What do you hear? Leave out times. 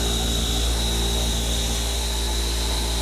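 CNC milling machine full-slotting metal with an end mill: a steady, high-pitched cutting whine over the machine's low hum.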